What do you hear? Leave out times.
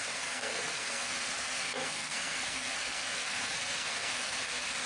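Water spinach and chicken livers frying in a metal wok, a steady sizzle.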